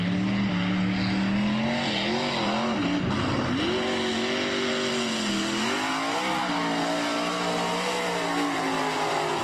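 Lifted mud-racing truck's engine revving hard at high throttle, its pitch climbing and dropping several times as it races down the dirt track.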